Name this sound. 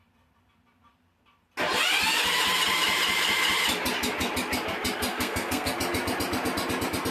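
tractor engine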